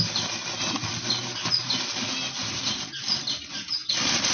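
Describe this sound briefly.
Plastic grow bag rustling and crinkling as handfuls of lion's mane mushroom spawn are put into the pine-pellet substrate.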